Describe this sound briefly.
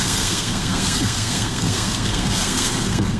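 Hurricane rain pouring down in strong winds, a loud steady rush with a deep rumble underneath.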